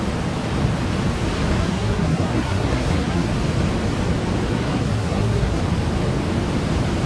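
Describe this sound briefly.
Ocean surf breaking and washing onto a beach: a steady, full roar of water, swelling slightly a few times as bigger waves break.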